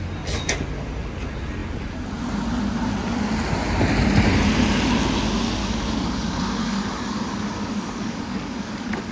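A vehicle passing by: a broad hum that swells to its loudest about four to five seconds in, then fades away.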